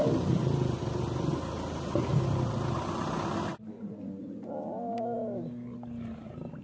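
A group of lions growling as they feed together in shallow water. The sound drops off abruptly a little over halfway through, leaving a single drawn-out growl that bends in pitch.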